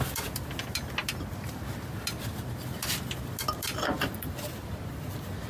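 Hand tools being handled at a bus's rear wheel hub: scattered light clicks and taps as a socket is picked up and set on the axle nut.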